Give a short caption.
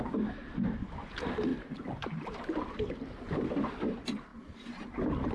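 Small waves slapping and splashing against the side of a boat, an uneven wash with occasional sharper knocks.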